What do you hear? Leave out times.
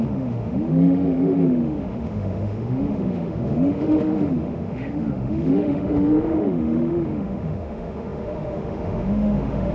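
Wind howling in gusts.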